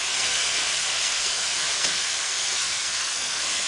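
Chopped tomatoes sizzling in hot oil in a steel kadhai as they are stirred with a metal spoon: a steady hiss, with one light knock about halfway.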